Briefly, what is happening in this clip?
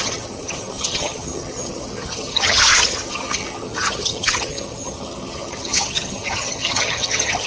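Splashing and sloshing in shallow muddy water as hands grab at carp, in irregular bursts.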